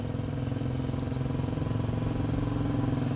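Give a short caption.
Small motorcycle engine running steadily as the bike rides closer, its sound slowly growing louder.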